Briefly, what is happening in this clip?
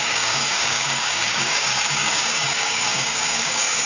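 Skil angle grinder running at speed with its disc grinding the steel edge of a splitting maul: a steady whine over a harsh grinding hiss.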